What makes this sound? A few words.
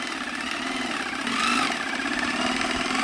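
jigsaw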